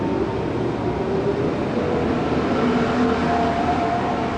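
Steady street noise: the even rush of passing traffic, with a few faint steady tones underneath.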